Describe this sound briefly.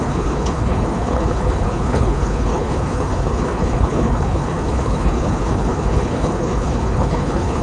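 Steady cabin noise of an Airbus A321 descending to land, heard from a window seat beside the wing: a low, even rush of engine and airflow with a faint steady hum.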